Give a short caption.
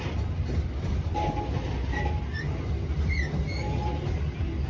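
Train running past with a continuous heavy low rumble.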